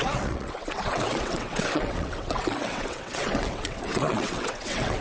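Kayak being paddled hard: the paddle blades splash in with each stroke and water rushes along the hull.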